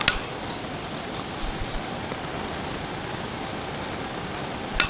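Steady background hiss with a faint thin high whine, broken by two sharp clicks, one just after the start and one near the end, about five seconds apart.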